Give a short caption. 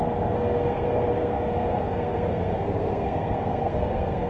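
Steady mechanical rumble of crane machinery running while a lattice jib section is lifted.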